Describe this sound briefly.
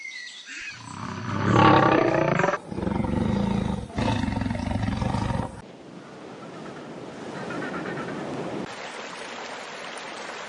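Male lion roaring.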